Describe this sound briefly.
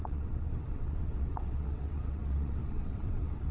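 Steady low road and engine rumble inside the cabin of a Mahindra XUV700 under way on the highway.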